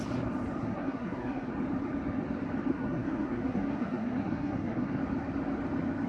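Metro train standing at the platform with its doors open, giving off a steady low hum.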